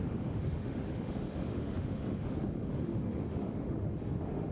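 Wind buffeting the action camera's microphone on a moving motorcycle, with the engine and road noise underneath as a steady rumble.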